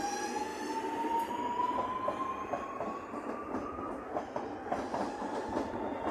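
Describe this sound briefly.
Electric commuter train accelerating away.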